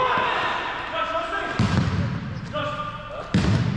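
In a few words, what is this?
futsal ball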